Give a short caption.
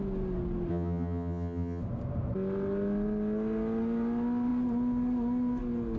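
Toyota GR86's 2.4-litre flat-four boxer engine heard from inside the cabin on a circuit. Its note falls as the car slows off the throttle for a corner.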